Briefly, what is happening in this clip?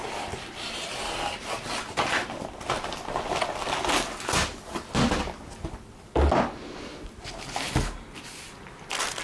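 Hands opening a cardboard kit box and pulling out plastic-wrapped contents: cardboard scraping and tapping, plastic packaging crinkling, and a run of sharp knocks.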